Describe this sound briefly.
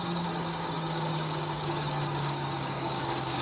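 Wood lathe running.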